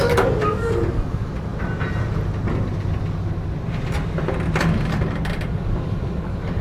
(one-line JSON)
{"title": "Almada, Portugal - Singing Metal bridge", "date": "2015-06-28 19:39:00", "description": "Metal bridge noises, scrapping, tension of metal from the water and nearby platform movements. Recorded in MS stereo with a Shure VP88 into a Tascam dr-70d.", "latitude": "38.69", "longitude": "-9.15", "altitude": "1", "timezone": "Europe/Lisbon"}